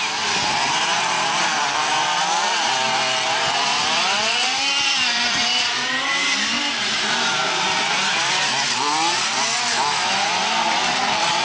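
Several radio-controlled model race cars with small two-stroke engines running at once, each revving up and down as they race. Their whines rise and fall and overlap throughout.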